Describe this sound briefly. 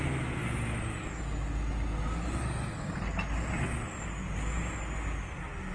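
A crawler bulldozer's diesel engine working hard as its blade pushes a log-laden logging truck from behind through mud, the revs rising and falling repeatedly. A high whine rises and falls along with the revs.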